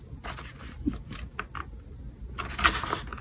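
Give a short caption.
Paper pages of a picture book being turned by hand, rustling and sliding, in two bouts.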